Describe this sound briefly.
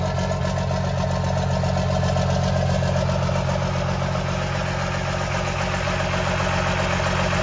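First-gen Dodge Ram's Cummins diesel idling steadily, its exhaust running out a hood stack capped with a galvanized metal trash can.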